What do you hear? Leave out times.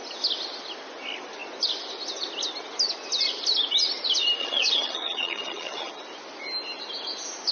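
Small birds chirping in quick runs of short, high notes, some sliding down in pitch, over a faint steady hiss.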